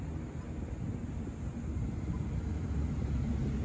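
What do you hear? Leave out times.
Motorcycle engines running along a city street with traffic, under wind buffeting the microphone.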